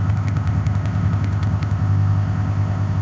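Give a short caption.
TIG welding arc burning steadily, with the welding machine's constant electrical hum and buzz that does not change throughout.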